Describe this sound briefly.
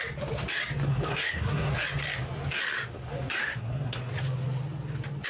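Tape and plastic wrapping being pulled around a long package.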